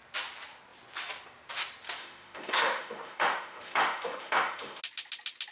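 Foot pump of a hydraulic scissor lift cart being pumped, heard as a series of short rasping strokes as the table rises under a push mower. About four and a half seconds in, a rapid, even ratchet-like clicking starts, about seven clicks a second.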